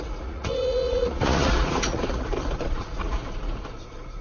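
A short car-horn blast, then about a second and a half in a loud collision impact as the camera car strikes a car cutting across its path, with a second sharp knock half a second later. Steady in-cabin engine and road rumble underneath.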